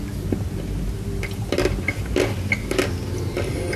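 Biting into and chewing a chocolate-coated ice cream bar on a stick, with a few short crisp cracks of the coating a little under two seconds in and again about half a second later.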